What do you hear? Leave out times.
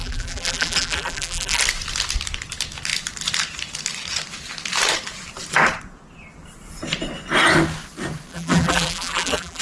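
A small plastic parts bag crinkling and tearing as it is handled, with light clicks of small metal parts.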